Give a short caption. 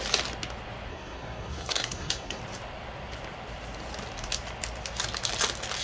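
Trading-card pack wrappers being torn open and crinkled as cards are handled.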